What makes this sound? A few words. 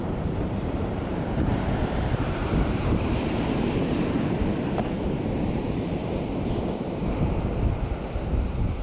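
ocean surf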